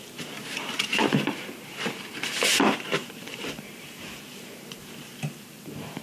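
Scattered light taps and knocks on a cardboard box of board books as small hands pat and rummage in it, with the loudest knock a little under three seconds in.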